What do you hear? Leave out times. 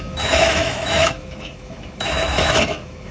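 Cordless drill/driver turning the screws of a dishwasher's lower kick panel in three short runs, with sharp clicks between them.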